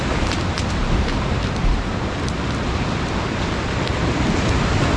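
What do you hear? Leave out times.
Sea waves washing onto the shore in a steady, swelling rush, with wind gusting against the microphone.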